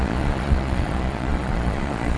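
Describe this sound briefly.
V/Line VLocity diesel multiple unit coming into the platform.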